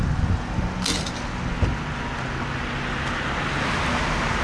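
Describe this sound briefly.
Road traffic noise: a steady low rumble of vehicles.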